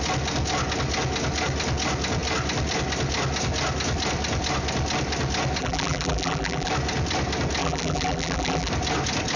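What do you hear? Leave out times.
Expanded metal mesh machine running: its toothed blade slits and stretches the metal sheet in rapid, even strokes, a loud continuous mechanical clatter over a steady low hum.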